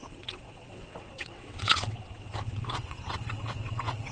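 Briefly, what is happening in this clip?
Close-miked hand-eating: small wet clicks of fingers working rice.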